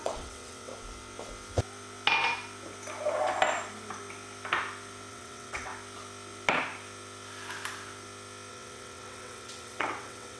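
Kitchen clatter of bottles being put away in a cupboard and things moved about on the countertop: a series of separate knocks and clunks, one a longer scrape, over a steady hum.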